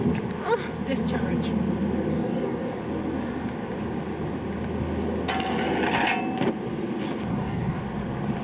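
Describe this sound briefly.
Soap-shoe grind plates scraping on a ledge and a metal handrail.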